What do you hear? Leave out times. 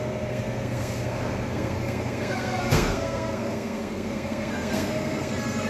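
uPVC doors and sliding windows being opened and shut.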